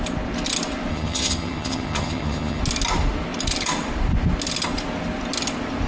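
Hand ratchet and socket clicking in short back-and-forth swings, a quick run of clicks with each swing, as an exhaust manifold bolt is backed out.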